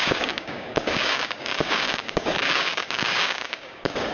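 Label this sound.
fireworks cake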